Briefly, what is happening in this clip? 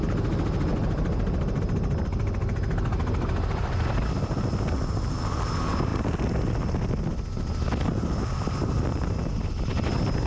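Helicopter rotor and engine noise, loud and steady, heard from inside the open-doored cabin, with air rushing past the doorway.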